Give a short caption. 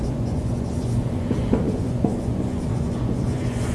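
Dry-erase marker writing on a whiteboard: scattered faint taps and scratches of the tip against the board, over a steady low hum.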